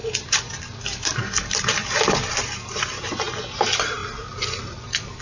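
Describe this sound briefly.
Scattered light clicks and rustles of sports cards in rigid plastic top loaders being picked out of a box and handled, the hard plastic holders tapping against each other.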